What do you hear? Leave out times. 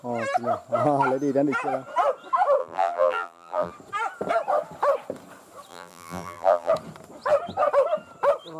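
A pack of hunting dogs barking and yelping almost without pause in quick, overlapping calls, the sound of dogs giving chase on wild boar.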